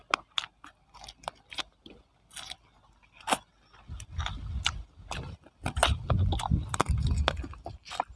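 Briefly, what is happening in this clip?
Close-up eating by hand: fingers picking through chicken biryani make small scattered clicks and crackles.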